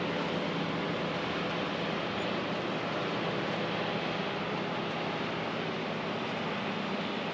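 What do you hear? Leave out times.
Steady machine noise.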